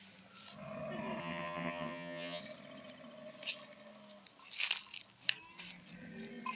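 Dromedary camels browsing on scrub, with crunching and sharp snaps as twigs and leaves are bitten and chewed. A low, drawn-out animal call starts about half a second in and lasts several seconds.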